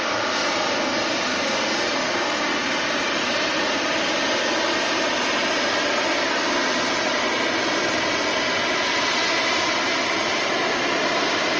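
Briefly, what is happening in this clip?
AV-8B Harrier II's Pegasus vectored-thrust turbofan running steadily in a low hover. A loud, unbroken jet noise carries a whine of several tones that waver slightly in pitch.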